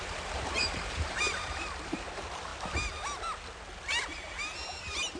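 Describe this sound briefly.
A flock of waterbirds calling, many short calls that rise and fall in pitch, overlapping one another throughout, over a steady low background rumble.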